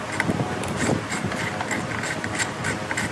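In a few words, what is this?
clicking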